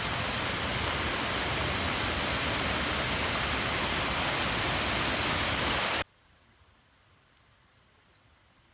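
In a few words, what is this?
rushing noise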